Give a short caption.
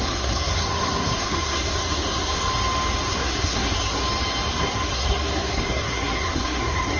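Airbus A330-300 airliner's turbofan engines running at taxi power as it rolls past.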